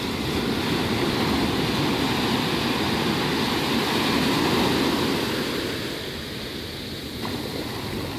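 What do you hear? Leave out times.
Sea surf: low waves breaking and washing up the sand, the rush of water swelling and easing in long surges.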